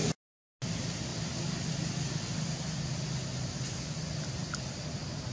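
Steady, low rumbling outdoor background noise with no clear single source, dropping out to complete silence for about half a second near the start.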